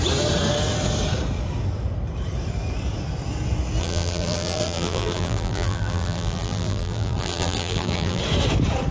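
Traxxas TRX4 crawler's Castle 1412 3200KV brushless motor and geartrain whining in high gear, in three throttle bursts whose pitch rises and falls with speed. Wind rumbles on the microphone throughout.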